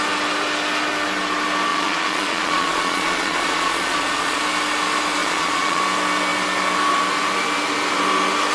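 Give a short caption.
Electrolux Diamond Jubilee (model 1521) canister vacuum running steadily, a rush of air with a steady hum and whine, as its power nozzle is pushed back and forth over carpet.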